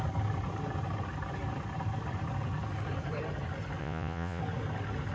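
Water and trapped air discharging from a boiler purge hose into a partly filled bucket, a steady rushing noise with a low rumble, as air is purged from a hydronic heating loop.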